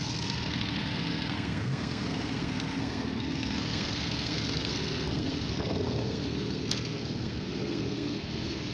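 Engines of sports cars and motorcycles idling and running close by, a steady, loud rumble of several engines together, with one short rise in engine pitch about five and a half seconds in.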